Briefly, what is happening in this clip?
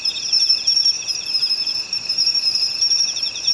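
Chorus of singing insects in grassland.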